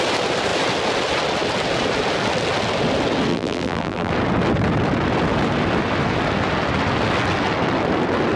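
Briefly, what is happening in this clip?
Car driving, with loud rushing wind and road noise.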